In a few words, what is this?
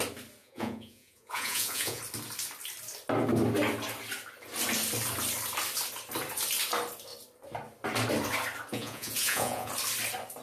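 pouring water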